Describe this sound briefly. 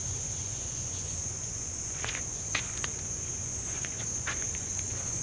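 A steady, high-pitched insect drone fills the woods.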